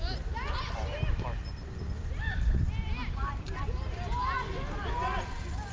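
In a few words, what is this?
players shouting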